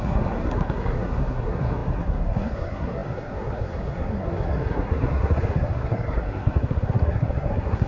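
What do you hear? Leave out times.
Royal Enfield Meteor 350's single-cylinder engine running steadily while riding, its firing heard as a rapid low pulse under a steady rush of wind and road noise.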